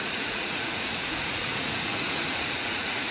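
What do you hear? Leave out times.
Pressure washer blasting a high-pressure water jet onto the tiled floor of an empty swimming pool: a steady, even hiss.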